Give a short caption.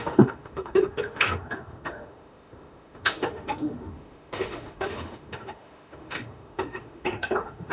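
Irregular clicks, taps and short scrapes of hard plastic as a football helmet and its visor are handled while the visor's mounting screw is worked into place.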